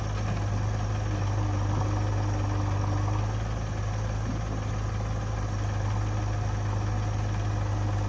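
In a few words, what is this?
diesel engine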